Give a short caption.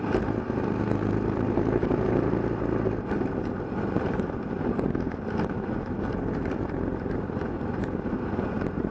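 Kawasaki KLR650 single-cylinder engine running under way on a dirt road, its pitch rising and dropping back several times as the rider changes speed.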